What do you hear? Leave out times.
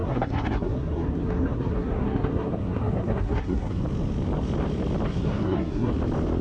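Wind rushing over the microphone of a riding motorcycle, over the steady sound of its engine and tyres on the road.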